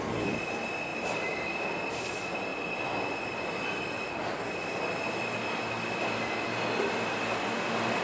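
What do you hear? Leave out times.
R160 subway train pulling slowly into the station, its wheels giving a steady high squeal over the rumble of the cars.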